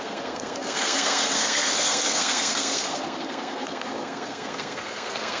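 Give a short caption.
Small engine of a power pesticide sprayer running steadily.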